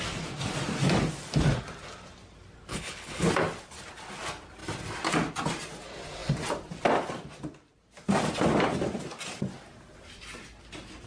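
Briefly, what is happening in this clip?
Irregular thumps, knocks and scraping as a heavy cardboard box is handled: a ratchet strap is undone and the box is tipped and opened. Steel wheel dollies clunk as they are lifted out of it.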